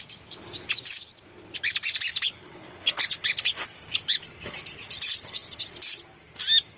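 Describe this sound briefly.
Sogon (sogok ontong), a small sunbird, singing.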